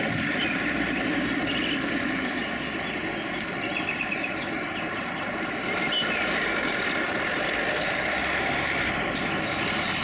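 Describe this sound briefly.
Crickets trilling in one steady, high, continuous tone, with scattered short chirps over it.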